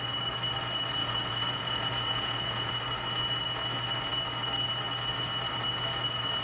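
South Bend lathe running under power feed during a threading pass, half nuts engaged, with a steady high whine from its gear train. The sliding gear is in the position where it makes a horrible racket.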